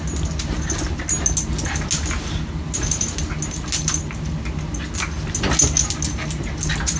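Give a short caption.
Small dogs playing on a bed, with scattered light clicks and rustles and short dog vocal sounds.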